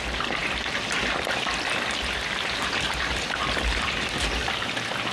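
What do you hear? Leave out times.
Chicken wings deep-frying in hot oil in cast-iron Dutch ovens: a steady sizzle with scattered small pops.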